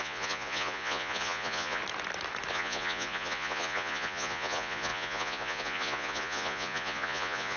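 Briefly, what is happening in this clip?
Large theatre audience applauding steadily at a ballet curtain call: dense, continuous clapping at an even level.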